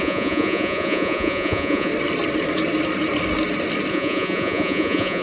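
Hot water running steadily from a tap, a continuous even rush of water.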